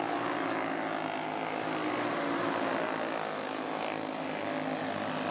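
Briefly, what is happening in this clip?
A pack of flathead-engined dirt-oval racing karts running at speed, their engines rising and falling in pitch through the turns.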